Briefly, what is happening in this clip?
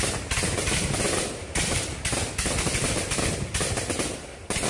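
Fireworks display: aerial shells bursting in rapid, overlapping bangs and crackles.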